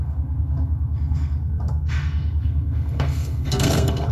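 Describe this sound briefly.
Scattered light clicks and knocks from handling thin wires and a white plastic X-ray exposure handswitch on a wooden workbench.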